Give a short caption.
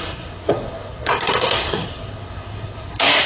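Click-type torque wrench ratcheting on a motorcycle's rear axle nut.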